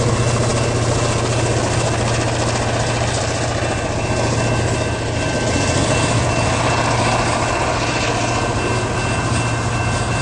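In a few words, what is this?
freight train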